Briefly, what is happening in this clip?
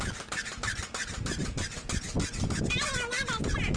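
Pogo stick bouncing on a concrete driveway: a fast run of knocks and spring rubbing.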